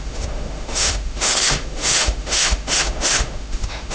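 Round bristle wax brush scrubbing dark brown furniture wax into a bare pine tabletop, a quick run of short rubbing strokes, about two to three a second.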